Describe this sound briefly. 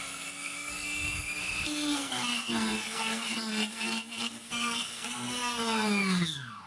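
Dremel rotary tool running with a high whine as its bit cuts a hole through the plastic wall of a Pelican case.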